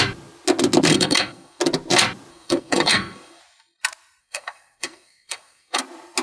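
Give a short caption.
Small magnet balls clicking and snapping together as slabs of them are set down and joined on a tabletop: sharp, irregular clicks.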